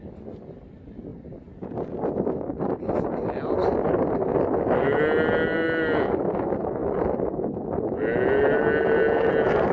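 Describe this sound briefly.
Wind buffeting the microphone.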